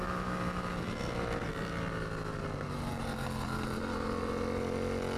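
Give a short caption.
Yamaha FZ-07 (MT-07) parallel-twin engine pulling through a run of bends, its pitch rising and falling over and over and dropping sharply several times as the throttle is rolled off and gears change, over steady wind rush.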